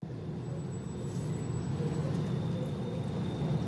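Rough, low growling and slurping rising steadily from a sidewalk vent grating; it starts abruptly just after the beginning. It is said to be a sump pump in a transformer vault under the street sucking out rainwater.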